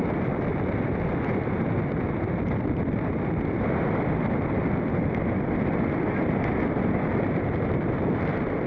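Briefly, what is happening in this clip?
Strong wind buffeting the microphone over the rush of sea and spray as a Volvo Open 70 racing yacht sails hard through a rain squall. The noise is steady.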